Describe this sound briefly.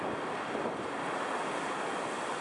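Storm-driven ocean surf breaking and washing up a sandy beach during a strong cold front.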